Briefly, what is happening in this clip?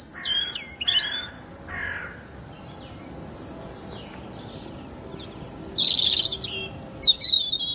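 European robin singing.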